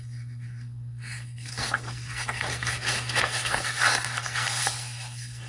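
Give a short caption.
A page of a paperback book being turned by hand.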